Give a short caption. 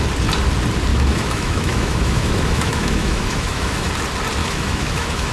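Steady rain falling, with many small drops ticking on surfaces.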